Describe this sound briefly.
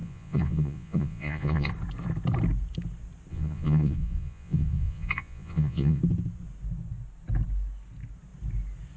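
Water lapping and slapping against the hull of a Trak folding kayak, picked up by a deck-mounted camera as a low, uneven rumble with irregular knocks.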